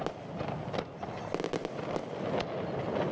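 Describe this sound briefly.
Aerial fireworks display: dozens of sharp bangs from bursting shells in quick, irregular succession over a continuous rumble.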